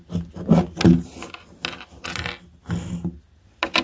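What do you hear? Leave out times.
Handling noise close to the microphone: scattered clicks, scrapes and rustles of plastic parts as hands work a plastic transforming robot action figure, with a few denser bursts of scraping along the way.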